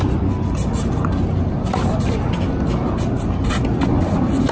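Tennis ball struck by racket strings during a baseline rally: two sharp pops about two and a half seconds apart, the first on a forehand.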